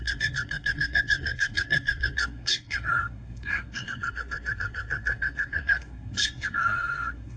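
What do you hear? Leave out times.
Cockatiel calling.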